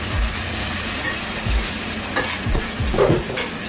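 Tomato puree sizzling in hot oil with browned onions in a stainless steel sauté pan on medium heat, a steady hiss that eases after about two seconds. A metal spatula then scrapes and stirs across the pan bottom several times.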